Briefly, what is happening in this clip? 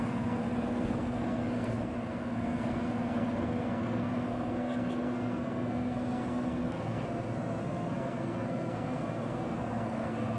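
John Deere 2266 combine harvester's diesel engine running steadily, its hum dipping and rising slightly in pitch a few times, as the machine sits bogged in mud under tow.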